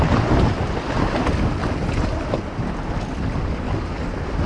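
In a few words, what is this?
wind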